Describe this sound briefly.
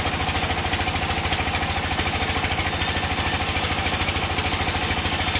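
Sawmill band saw and its drive engine running steadily as a log is fed through the blade: a continuous low mechanical drone with a high, noisy cutting sound over it.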